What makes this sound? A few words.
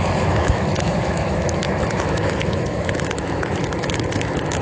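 molten lead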